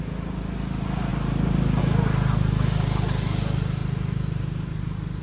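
Low engine hum of a motor vehicle, growing louder over the first two seconds or so and then slowly fading.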